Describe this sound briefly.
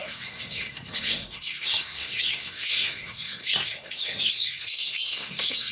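Alexandrine parakeet biting and chewing cucumber with its beak: a quick, irregular run of crisp crunching clicks, with other birds chirping at times.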